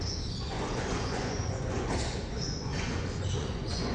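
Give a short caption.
Squash rally: the ball struck by rackets and smacking off the court walls at irregular intervals, with several brief high squeaks of shoes on the hardwood floor.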